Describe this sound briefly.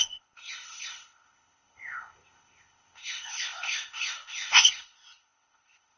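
Alexandrine parakeet chattering at its reflection in short rapid runs, with about a dozen sharp, loud single squawks spread through it and a couple of brief pauses.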